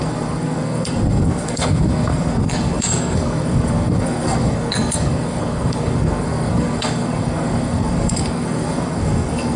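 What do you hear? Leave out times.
Scattered sharp metallic clinks and taps as steel vise jaws are fitted to the mounting blocks of a Winn Speed Lock 6-inch milling vise and their screws turned to lock them, over a steady low hum.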